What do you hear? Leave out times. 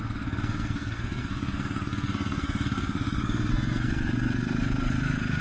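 ATV engines running as the four-wheelers work through deep mud.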